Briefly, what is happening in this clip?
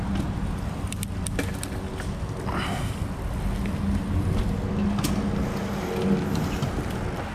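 Rolling rumble of a small fiberglass sailboat's lightweight trailer wheels on asphalt as a bicycle tows it, with scattered clicks and knocks from the hull and gear aboard.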